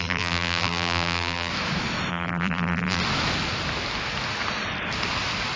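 Steady rain falling, with a few sharper drop ticks now and then.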